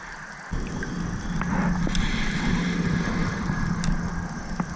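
A spinning fishing reel and rod being handled close to the microphone: a low rumble with a faint steady hum starting about a second in, and a few light clicks.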